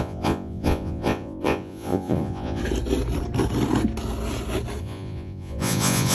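Five sharp hammer blows driving a small nail into a new leather half sole, followed by two lighter taps. Near the end a sole-stitching machine starts running with a fast, even rhythm.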